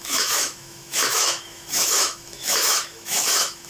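Kitchen knife slicing through a peeled onion on a wooden cutting board: about six short crunching strokes in a steady rhythm, one roughly every two-thirds of a second, cutting the onion into thin strips.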